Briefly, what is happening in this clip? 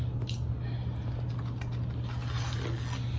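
Foil-lined chicken biscuit wrapper crinkling and rustling as it is handled, with several sharp crackles. A steady low hum runs underneath.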